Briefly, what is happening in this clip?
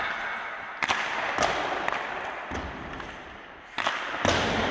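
Ice hockey shots in an empty indoor arena.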